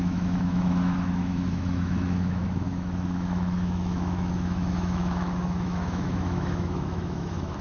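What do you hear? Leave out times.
KAI KUH-1 Surion twin-turboshaft utility helicopter flying low past: a steady drone of rotor and turbine engines, with a hum of several steady low tones under a broad rushing noise.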